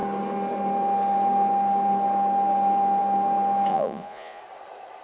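DIY CNC lathe's carriage drive moving the drill and tool holder back from the workpiece: a steady motor whine that glides up as it starts, holds for about four seconds, then glides down as it stops.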